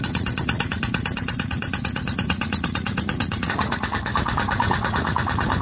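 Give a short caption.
Pneumatic soil-piercing tool (grondraket) hammering underground with a rapid, even stroke, driving a bore under the paving for the conduit, over a steady low hum.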